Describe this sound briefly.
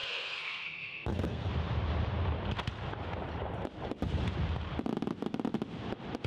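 Daytime aerial fireworks shells bursting overhead.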